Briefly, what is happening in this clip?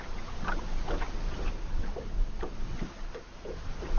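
Steady wind and water noise around a bass boat while a bass is reeled in and landed.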